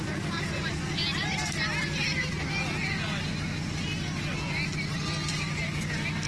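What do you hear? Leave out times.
A large parade vehicle's engine running steadily close by, a constant low hum, with crowd voices chattering over it.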